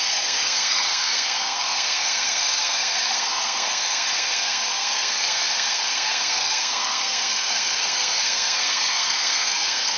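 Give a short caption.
Handheld hair dryer blowing steadily, drying a fresh coat of water-based leather dye.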